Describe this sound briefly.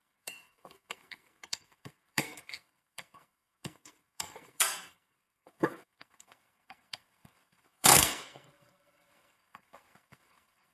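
Pneumatic air hammer chattering against a pin in a tractor parking-brake ratchet assembly, in bursts.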